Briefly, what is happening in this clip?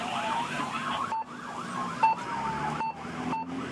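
Fire engine sirens on the move: a fast yelp and a slower rising and falling wail sound together over the steady drone of the engine, heard from inside the cab.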